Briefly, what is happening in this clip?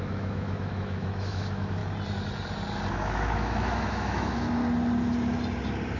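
Diesel truck engine running steadily at the pulling track.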